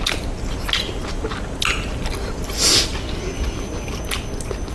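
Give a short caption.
Close-miked chewing and mouth sounds of a man eating gochujang-marinated chicken.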